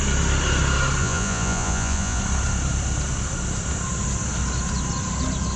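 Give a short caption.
Street traffic ambience: the steady low rumble of motor vehicle engines running close by.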